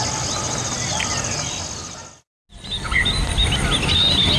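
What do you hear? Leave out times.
Birds calling.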